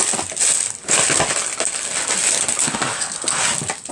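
A bag of jewelry being opened and handled: a continuous irregular rustle with small clicks.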